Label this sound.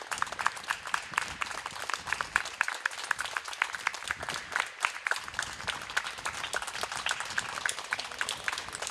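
audience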